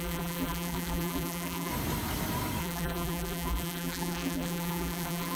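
FK Universal 8 automatic fabric cutter running, its cutting head working through a spread of fabric under plastic film: a steady mechanical hum and hiss with a faint steady tone.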